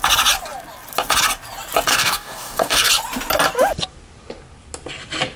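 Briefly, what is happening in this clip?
Kitchen knife slicing through sushi rolls and knocking on a wooden cutting board.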